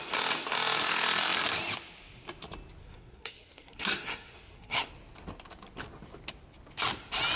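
Milwaukee M12 stubby cordless impact wrench hammering on a bolt to undo it: a few short bursts, then a run of about a second, then a few clicks. Near the end comes another short burst and a second run with a steady whine in it.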